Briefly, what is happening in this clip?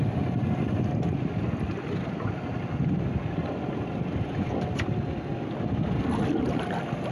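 Wind on the microphone and water against a small boat's hull, with irregular knocks and thumps as a landing net holding a big permit is hauled over the gunwale and the fish is handled on the deck.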